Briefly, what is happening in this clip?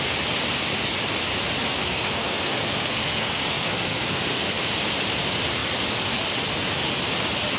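Waterfall: white water cascading over rocks in a steady, unbroken rush.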